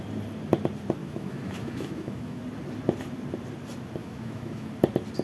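Pen writing on a paper worksheet: faint scratching strokes with a few light clicks and taps of the pen tip on the page.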